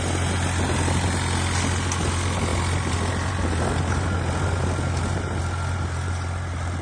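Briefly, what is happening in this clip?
New Holland 3600-2 TX tractor's three-cylinder diesel engine running steadily with a low drone while it pulls a tine cultivator through ploughed soil.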